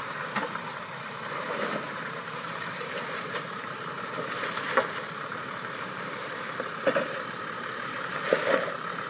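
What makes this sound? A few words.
car engine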